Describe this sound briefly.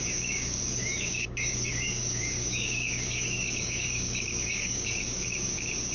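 Insects calling: a steady high-pitched drone with a rapid pulsing chirp beneath it, over a low steady hum.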